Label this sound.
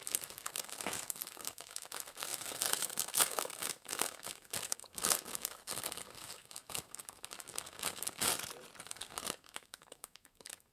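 crunchy food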